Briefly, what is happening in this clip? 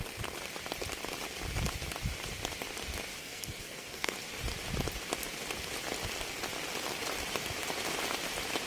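Steady rain falling, a dense hiss with many separate drops ticking on a surface.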